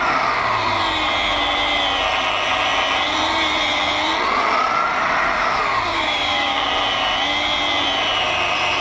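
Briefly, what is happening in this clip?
Angle grinder with an abrasive grinding disc cutting grooves into a rubber car tyre tread. The motor runs continuously, its pitch sagging and recovering over and over as the disc is pressed into the rubber and eased off.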